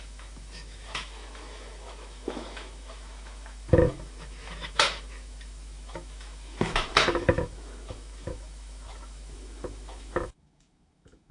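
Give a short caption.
Small metal parts clicking and tapping together and against the hotplate surface as a cast-iron axle box cover is handled and pressed onto its axle box.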